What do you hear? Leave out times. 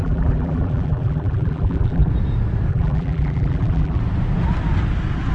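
Wind buffeting the microphone.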